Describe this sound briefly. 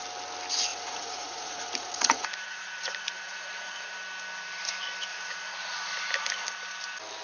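Small crackles and clicks of old electrical tape being peeled off a motor's wire leads and the wires being handled, over a steady hum.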